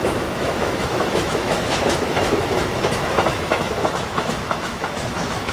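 Container wagons of a freight train rolling past, their wheels clacking over rail joints in irregular clusters, over a steady hiss of heavy rain. The clacking thins out near the end as the last wagons go by.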